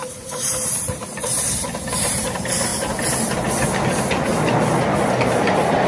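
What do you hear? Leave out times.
Miniature steam locomotive working past.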